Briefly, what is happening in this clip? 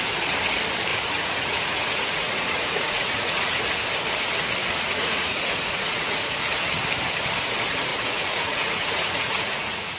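Artificial waterfall pouring and splashing over sculpted rock.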